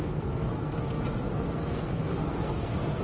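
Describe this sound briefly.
Steady engine and road rumble heard from inside a moving car.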